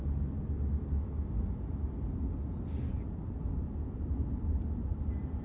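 Steady low road rumble inside a moving car's cabin. Right at the start an oriental shorthair cat gives one short honking call, and about two and a half seconds in there is a brief breathy hiss.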